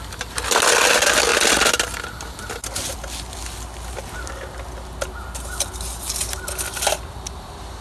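Corroded lead sinkers poured from a bottle into a metal can, a loud clattering rush lasting about a second, followed by a few light clinks as the can is gripped with pliers.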